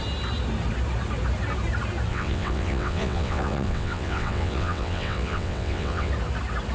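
Many live domestic chickens, hens and roosters crowded together, clucking and calling over one another without a break, over a steady low rumble. One sharp knock comes about three and a half seconds in.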